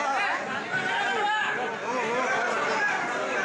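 A crowd of many people talking over one another, a dense babble of overlapping voices.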